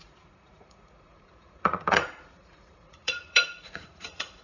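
Metal measuring spoon clattering against a container while seasoning powder is scooped. There is a short scraping clatter about two seconds in, then four or five sharp clinks that ring briefly.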